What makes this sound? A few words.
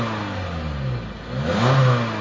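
car exhaust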